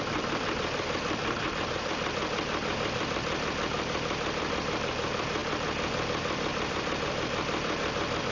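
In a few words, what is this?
tractor engine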